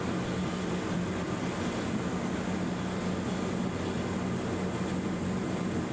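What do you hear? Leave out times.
Steady running noise inside an electric rack-railway railcar climbing the Monte Generoso line: a constant low hum from the drive and rack gearing over the rumble of the wheels.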